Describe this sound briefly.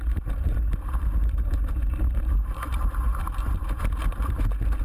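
Mountain bike descending rough dirt singletrack, its rattling and jolting picked up by a handlebar-mounted camera together with wind buffeting the microphone: a loud, constant rumble dotted with small knocks.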